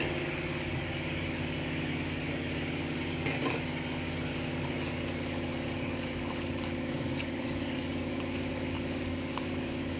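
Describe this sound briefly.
A large pot of spiced water at a rolling boil on a gas stove, a steady hum and hiss, while soaked basmati rice is tipped in from a bowl.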